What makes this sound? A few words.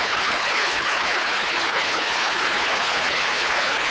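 applause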